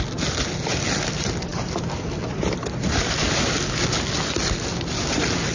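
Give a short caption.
Black plastic trash bags rustling and crinkling as gloved hands rummage through them, with scattered knocks and scrapes of things being handled.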